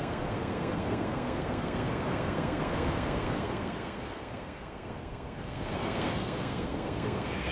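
Heavy breaking surf and wind: a steady rush of waves with wind buffeting the microphone. It eases about halfway through and rises again with a brighter hiss of spray.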